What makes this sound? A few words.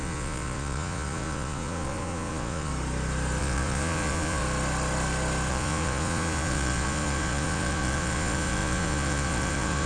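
motorcycle engine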